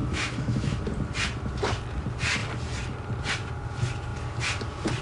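Hands pressing and rubbing a coil of wet clay onto the base of a hand-coiled pot. They make soft, faint scuffing strokes, irregular and roughly one a second, over a low steady hum.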